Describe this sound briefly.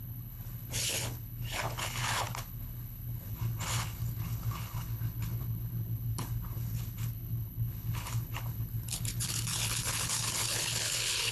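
Sheet of black paper being torn by hand.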